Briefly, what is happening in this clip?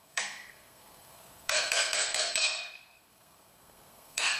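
Hand ratchet clicking in short bursts of several sharp metallic clicks, about six bursts with pauses between, as the bolts of the rear main seal retainer are tightened.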